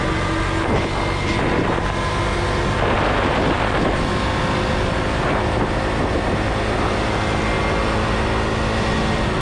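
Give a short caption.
Motorcycle engine running at road speed with wind rushing past.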